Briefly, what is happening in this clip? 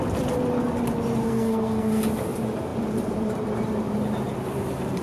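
A bus slowing down: its drivetrain whine falls slowly in pitch over a steady road rumble, and the whole sound gradually gets quieter.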